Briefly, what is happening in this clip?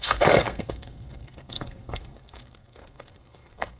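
Plastic wrapping torn and crinkled by hand: a few short rips.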